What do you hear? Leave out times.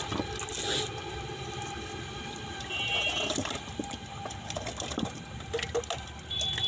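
Thick wet mud squelching and sloshing as hands dig and grope through it, with irregular sharp wet slaps and knocks.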